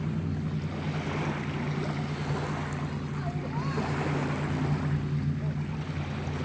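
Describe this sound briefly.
A motorboat's engine drones steadily, its pitch slowly falling and the sound gradually fading, over wind and water noise.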